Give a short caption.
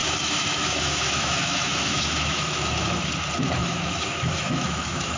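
Doosan 140W wheeled excavator's diesel engine running steadily as the machine works, with a steady whine over it and a few sharp knocks and clanks now and then.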